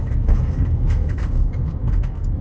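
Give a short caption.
Car rolling slowly, heard from inside the cabin: a steady low rumble of engine and road noise with scattered light clicks and ticks.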